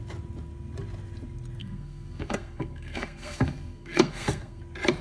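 Knife cutting raw peeled potato on a wooden cutting board: quiet slicing at first, then from about halfway a run of sharp knocks as the blade meets the board. A faint steady hum runs underneath.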